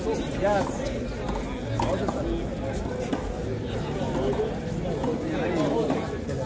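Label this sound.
handball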